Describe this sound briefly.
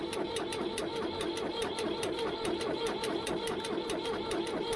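Starter motor cranking the cold diesel engine of a Ford 3000 tractor, a fast even beat of compression strokes without the engine catching.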